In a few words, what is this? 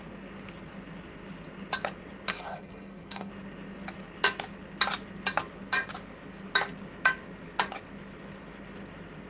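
utensil clinking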